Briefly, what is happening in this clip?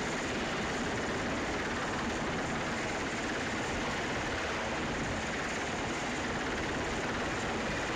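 Coast guard helicopter hovering low overhead: very loud, steady rotor and engine noise.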